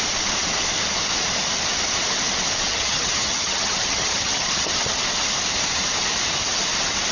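Steady hiss, with one faint click about four and a half seconds in.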